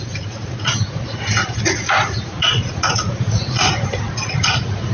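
Open-end spanner clicking and tapping against the steel 11 mm nuts on a monoblock water pump's casing as it is fitted and worked to loosen them: a handful of sharp metallic ticks at irregular intervals, the clearest about two and four seconds in.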